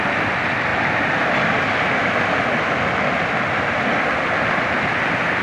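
Steady rushing noise of fast-flowing floodwater: a river in spate, spreading over its banks.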